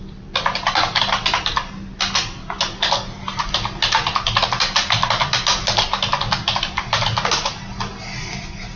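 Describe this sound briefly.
Typing on a computer keyboard.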